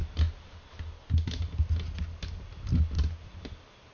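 Epson EcoTank inkjet printer mechanism working: irregular clicks and knocks over a low motor hum that dies away near the end.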